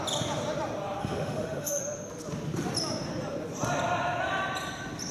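Basketball game play echoing in a large gym: a ball bouncing on the hardwood-style court floor, sneakers squeaking sharply about four times as players cut, and players' voices calling out.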